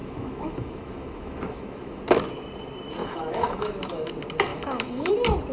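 Small plastic toy pieces clicking and clattering as they are handled, with one sharp click about two seconds in and then a quick run of clicks, alongside a voice in the background.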